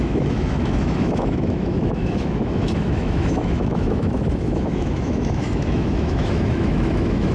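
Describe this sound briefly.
Freight train of empty cement wagons rolling steadily past: a continuous rumble of steel wheels on the rails, with occasional sharp clicks as wheels cross rail joints.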